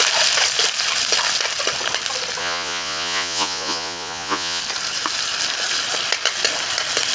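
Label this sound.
frying food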